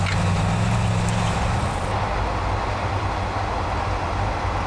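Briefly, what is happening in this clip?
2023 Chevrolet Colorado pickup's 2.7-litre turbocharged four-cylinder engine pulling as the truck drives on a dirt track, with tyre noise on the loose surface.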